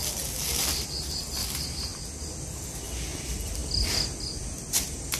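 Insects chirping in a steady pulsing trill. About three and a half seconds in comes a short rustle, then two sharp clicks about half a second apart as the small companion blade of a kukri slices through a hand-held plastic bag.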